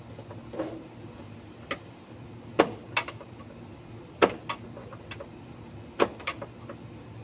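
Irregular sharp clicks and knocks, about ten of them, from hand work with tools on a car's plastic underbody panel beneath the radiator, over a low steady hum.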